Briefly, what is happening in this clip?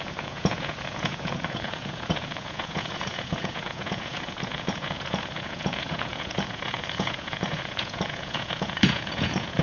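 Pot of clear Manila-clam soup at a rolling boil in a glass pot, bubbling and crackling steadily.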